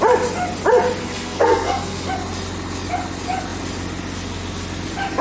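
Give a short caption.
A dog barking in short single barks, about six of them, with quieter yips between, over the steady hum of an idling engine.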